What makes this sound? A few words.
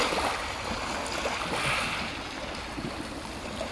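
sea waves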